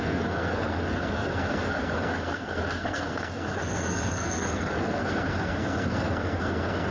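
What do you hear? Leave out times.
Passenger train running at speed, heard from an open coach window: steady rumble of steel wheels on the rails.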